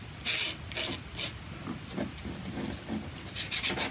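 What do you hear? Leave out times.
An ink brush rubbing and scratching across paper.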